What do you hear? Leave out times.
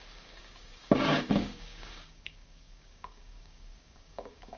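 A few light clinks and taps of a metal jug and bowl while sauce is poured.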